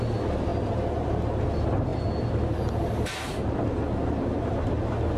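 Narrow-gauge County Donegal Railways diesel railcar under way, heard from inside: a steady low engine drone and running noise from the wheels on the rails, with a brief hiss about three seconds in.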